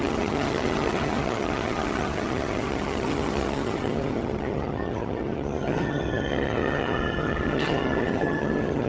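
Subway train running, heard from inside the car: a steady rumble, with a knock about five and a half seconds in. A thin high squeal follows for a few seconds near the end.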